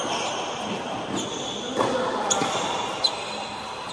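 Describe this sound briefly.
Tennis ball knocks on an indoor hard court.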